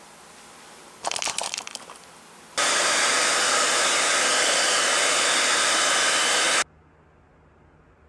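A short clatter, then a handheld hair dryer blowing steadily for about four seconds and cutting off abruptly.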